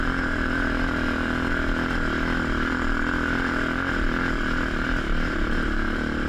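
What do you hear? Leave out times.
Bombardier DS650 sport ATV's single-cylinder four-stroke engine under the rider, revving up and easing off again and again as the quad is ridden hard.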